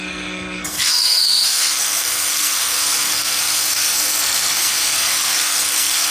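Plasma cutter torch firing on a CNC table: after about a second of low hum, the arc strikes with a loud hiss of air and arc, harshest for the first half-second, then a steady hiss as it cuts sheet metal, stopping suddenly near the end.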